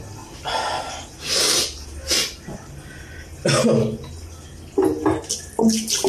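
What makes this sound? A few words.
water tap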